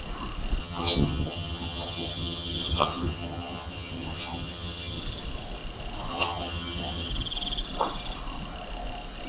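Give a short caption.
Bearded dragon crunching and chewing a small lizard.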